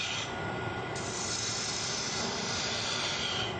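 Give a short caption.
Wood lathe running while a carbide-insert turning tool cuts kiln-dried maple: a steady hissing shaving sound over the machine's hum, broken by four short pauses as the cutter comes off the wood between passes.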